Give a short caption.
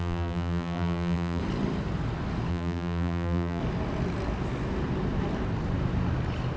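Steady city background noise of distant road traffic, a low, even rumble with no distinct events.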